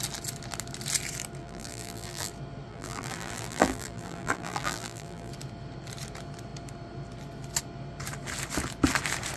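Packaging handled by hand: a small plastic bag of screws and the thin wrapping sheet around the access point crinkling and rustling, with small clicks throughout. Two louder knocks, about three and a half seconds in and near the end.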